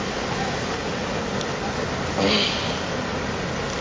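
A steady rushing background noise, with a brief murmur of a voice about two and a half seconds in.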